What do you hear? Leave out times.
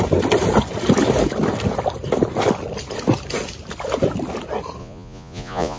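Yellow Labrador retriever splashing and wallowing in shallow muddy water.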